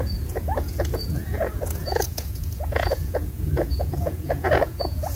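Francolins pecking and scratching for food on a wooden tree stump: soft, irregular taps and scuffles.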